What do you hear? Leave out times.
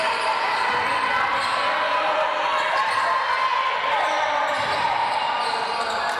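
Basketball game sounds in an echoing gym hall: the ball bouncing on the court while players and coaches call out.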